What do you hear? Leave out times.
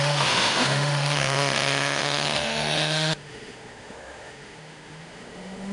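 Rally cars at full throttle on a gravel stage, one after another: each engine revs up, drops back at a gear change and climbs again as the car goes past.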